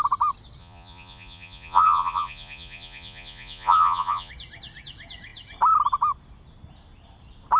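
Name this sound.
dove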